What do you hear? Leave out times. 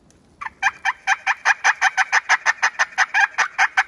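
Wild turkey gobbling.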